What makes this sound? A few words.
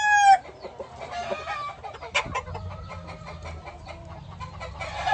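rooster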